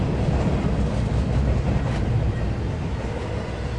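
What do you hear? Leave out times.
Double-stack intermodal container cars rolling past at speed: a steady rumble of steel wheels on rail with clickety-clack, and thin wavering wheel squeal over it.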